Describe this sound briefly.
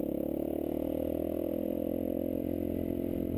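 Enduro motorcycle's engine running under way as it is ridden, loud and steady, its pitch shifting up and down with the throttle.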